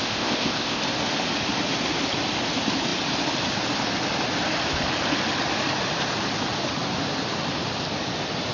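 Steady rushing of a small stream flowing over little cascades, an even noise without breaks.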